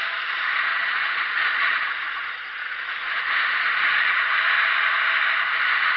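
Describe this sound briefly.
Skis sliding and carving on a groomed piste.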